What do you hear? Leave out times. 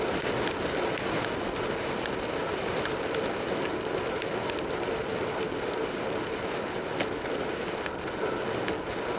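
A bicycle on the move heard through a bike-mounted camera: a steady rushing of wind and tyres on the road, with frequent small sharp clicks and ticks. It grows gradually quieter.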